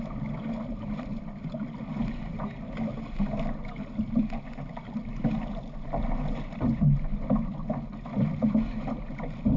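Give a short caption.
Water rushing and splashing along the hull of a six-man outrigger canoe under paddle, in uneven surges, with wind buffeting the microphone.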